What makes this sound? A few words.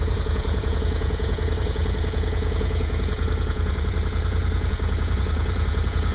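ATV engine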